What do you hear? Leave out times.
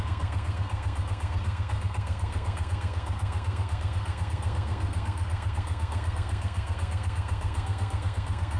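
Honda CGL 125's air-cooled single-cylinder four-stroke engine idling steadily, with an even, low exhaust beat.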